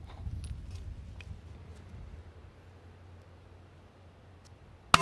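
A brick dropped from chest height hits a polymer AK magazine lying on a steel plate, giving one sharp impact about four and a half seconds in followed by a brief metallic ring from the plate. The blow punches a hole right through the magazine's body.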